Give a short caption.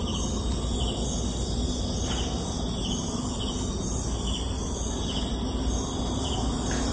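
Countryside ambience: insects keep up a steady high-pitched drone with evenly repeating chirps, over a low rumble.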